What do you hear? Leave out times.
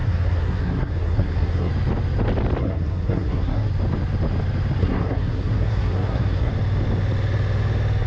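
Honda NT1100's parallel-twin engine running steadily under way, with wind rushing over the microphone.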